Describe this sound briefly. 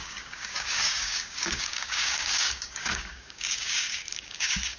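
Unpacking sounds: brown kraft packing paper crinkling and rustling and a cardboard mailing box being handled, in irregular bursts with a few sharp clicks and knocks.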